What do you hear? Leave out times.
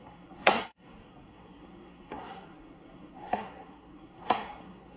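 Kitchen knife slicing through a raw potato and knocking on a cutting board.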